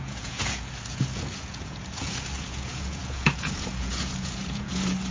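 Plastic bags crinkling and rustling in irregular bursts as bagged vegetables and a plastic-wrapped loaf of bread are pushed onto a refrigerator shelf. One sharp click about three and a half seconds in.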